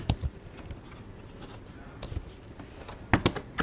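Books and paper being handled: a few sharp clicks and light rustles, bunched near the start and again near the end.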